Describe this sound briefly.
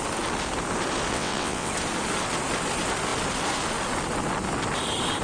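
Wind rushing over the microphone of a moving Bajaj Pulsar 220F motorcycle, with its single-cylinder engine running underneath in a steady, unbroken noise.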